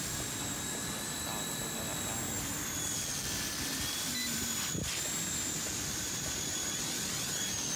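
K127 RC helicopter's motor and rotor whining high and steady in flight, shifting in pitch, then winding down near the end as it sets down. A single thump about four and a half seconds in.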